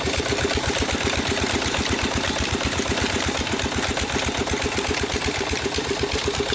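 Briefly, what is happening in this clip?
Old stationary diesel engine running steadily with a fast, even beat as it drives a long flat belt to a saw machine. A thin, steady high whine sits above it.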